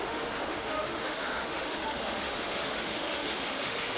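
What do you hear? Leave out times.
Busy street ambience: vehicle engines and traffic running steadily, with people's voices in the background.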